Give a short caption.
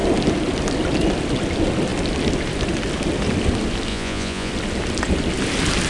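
Steady rain.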